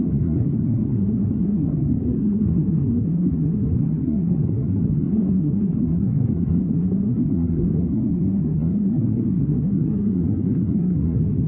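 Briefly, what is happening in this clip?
Steady low drone inside the cabin of a Boeing 737-900 in flight: the engines and rushing air, even and unchanging throughout.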